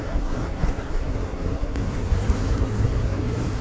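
Motorcycle riding at road speed: engine running under a continuous rush of road noise. About two seconds in, the sound changes to a steadier engine hum with a low, even tone.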